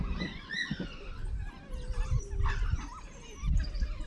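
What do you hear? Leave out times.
African wild dogs twittering: high-pitched chirps and squeaks in quick, overlapping runs.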